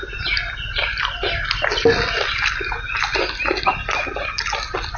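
Sambar poured in a thin stream from a small clay pot onto food on a banana leaf, then fingers mashing and mixing the soaked food, with many small wet clicks and squelches and a louder knock about two seconds in.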